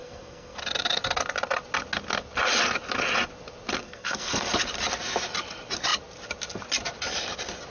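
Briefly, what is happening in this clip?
Scissors cutting through paper in runs of short snips, with the paper rustling and scraping as it is turned between cuts.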